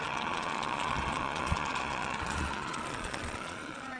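Beef in black bean sauce sizzling and crackling in a frying pan over a camping gas stove, with the steady rush of the burner underneath; it fades away near the end.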